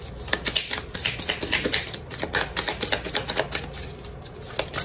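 Deck of oracle cards being shuffled by hand: a quick run of short card clicks that thins out after about three seconds, with one sharper click near the end.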